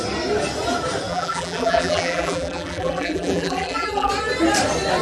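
Many people talking at once in a crowded room: a steady hubbub of overlapping conversation.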